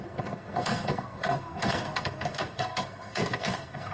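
Classic Mini automatic gear shifter giving a series of irregular sharp plastic clicks and knocks, about eight in four seconds, as the shifter knob is fitted onto the lever and handled.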